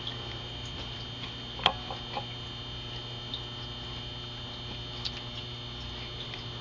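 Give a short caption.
Steady electrical hum.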